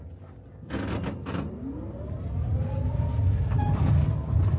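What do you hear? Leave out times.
Island shuttle bus moving off: a few knocks.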